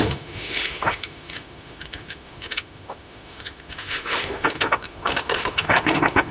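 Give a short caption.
Paper booklets being picked up, opened and flipped through, rustling, with scattered light clicks and knocks of handling.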